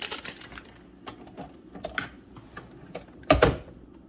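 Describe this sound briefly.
A Keurig single-serve coffee maker being handled.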